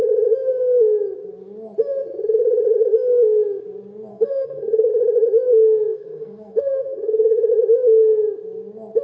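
Ringneck dove (puter) cooing steadily. Each coo is a short lead-in note followed by a long rolling, warbling coo, repeated about every two and a half seconds.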